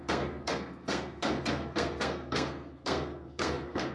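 A steady rhythmic beat of sharp knocks, about three a second, each ringing out briefly, over a low steady hum.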